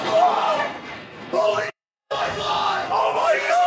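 A nearby thunderclap rumbling on after a lightning strike, with people yelling in alarm over it; it stops dead about two seconds in, and more excited shouting follows.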